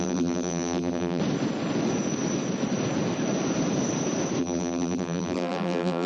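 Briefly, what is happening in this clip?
Stanga-Tibb ALe 09 electric railcar running on the line, heard on board: a continuous noise of the running gear with rail clicks and steady whining tones.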